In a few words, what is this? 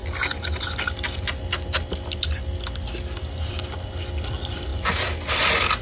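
freezer frost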